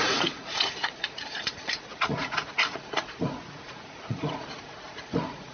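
A small wooden box and tiny metal hinges being handled by hand: a brief rub, then scattered light clicks and taps.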